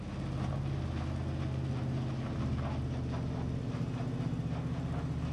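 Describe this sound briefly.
1997 GMC four-door utility-bed pickup's engine running as the truck is driven about.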